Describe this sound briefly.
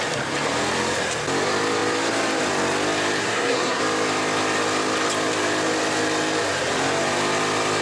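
Polaris side-by-side's engine revving hard as it is driven around, its pitch climbing and dropping again and again.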